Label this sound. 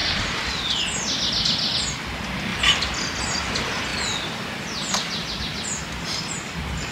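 bird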